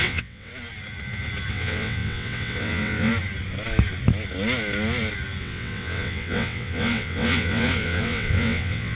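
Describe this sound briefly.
KTM dirt bike engine revving up and down under way on a trail, its pitch rising and falling again and again with the throttle and gear changes.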